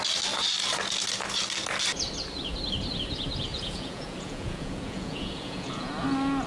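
Footsteps and clatter on stone paving for about two seconds, then the open-hillside sound of a grazing herd: small birds chirping, and one short bleat from a sheep or goat near the end.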